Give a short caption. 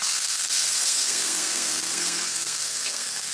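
Beef burger patties and fried eggs sizzling loudly on a hot flat-top griddle as a steady hiss.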